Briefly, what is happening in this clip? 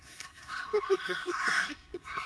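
Domestic geese honking over and over.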